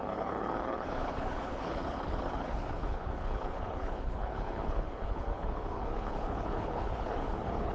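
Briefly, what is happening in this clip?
Motorcycle engine running on the move, its pitch rising and falling as it speeds up and changes gear, with wind rushing over the microphone.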